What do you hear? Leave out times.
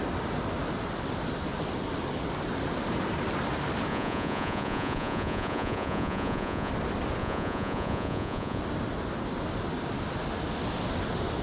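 Ocean surf washing in with wind on the microphone.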